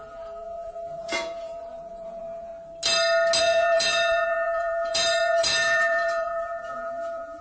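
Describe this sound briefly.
Hindu temple bells being rung by hand.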